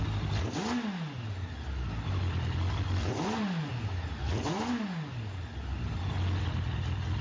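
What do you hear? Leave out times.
Suzuki Bandit 1200S air/oil-cooled inline-four idling steadily.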